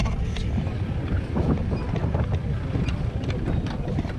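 Wind buffeting the microphone over the rumble of an open-top safari jeep driving on a rough dirt track, with scattered short knocks and rattles.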